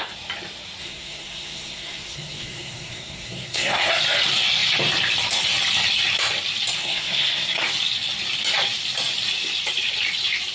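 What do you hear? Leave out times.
A metal spatula clinks and scrapes against a large aluminium wok as chicken pieces are stirred in their sauce.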